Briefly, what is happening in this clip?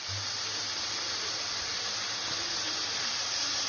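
Potato wedges frying in hot oil in a nonstick wok: a steady sizzle.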